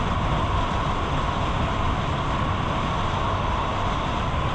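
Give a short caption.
Steady road traffic noise.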